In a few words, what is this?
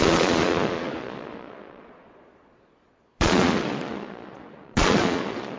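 firework cake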